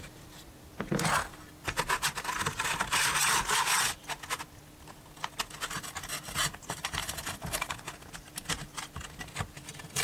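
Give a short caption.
Hand disassembly of a small-engine recoil starter: clicks and knocks of metal and plastic parts being handled, side cutters working on the starter rope, and scraping and rubbing as the plastic rope pulley is worked out of its housing.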